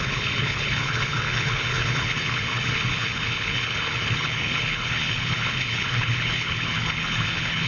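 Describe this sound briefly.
Motorcycle ridden at highway speed.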